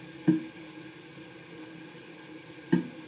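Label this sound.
knocks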